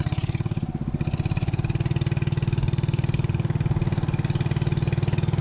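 Small boat motor running steadily with a fast, even pulsing hum, picking up slightly about one and a half seconds in. The sound cuts off suddenly at the end.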